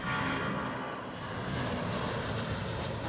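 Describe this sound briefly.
The three Pratt & Whitney JT9D-59A turbofans of a McDonnell Douglas DC-10-40 running at takeoff power as the jet lifts off and climbs past.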